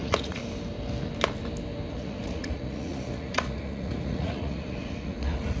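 A peninsula cooter snapping at and biting dead darkling beetles in a shallow basin of water: about six sharp, irregular clicks as its beak strikes. A faint steady hum runs underneath.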